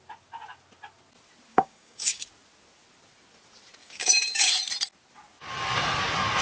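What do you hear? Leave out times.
Light clinks.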